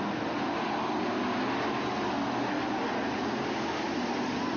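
BriSCA F1 stock cars' V8 engines running at racing speed, a steady blend of engine noise from the cars on the track.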